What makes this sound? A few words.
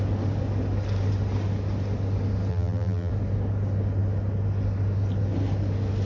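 sea waves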